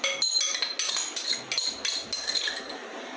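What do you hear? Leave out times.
A spoon clinking and scraping against a glass bowl as yogurt is scraped out of it, in short runs of light taps with quieter stretches between.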